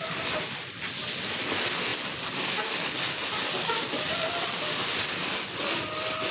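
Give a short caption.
Woven plastic feed sack and its thin plastic liner rustling and crinkling as they are handled and opened.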